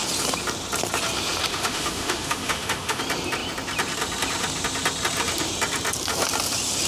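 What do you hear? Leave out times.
Irregular crinkles, clicks and snaps from a roll of tape being unrolled, torn and pressed onto foam pipe insulation.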